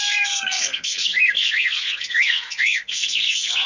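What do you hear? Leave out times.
Several female budgerigars chattering without a break: a busy stream of quick, high chirps and warbles.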